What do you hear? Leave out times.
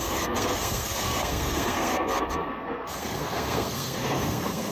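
Wind rushing over the microphone and edges scraping and chattering over firm, packed snow while descending a ski slope at speed, a continuous loud rumble that swells and eases.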